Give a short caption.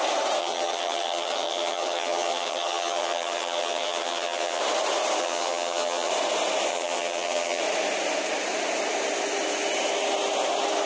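Vögele Super 1800-3 tracked asphalt paver running close by, a constant mechanical noise with a rattle.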